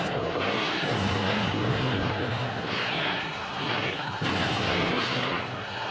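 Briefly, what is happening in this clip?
Film battle soundtrack: heavy, continuous rifle fire with many sharp shots and explosions mixed in.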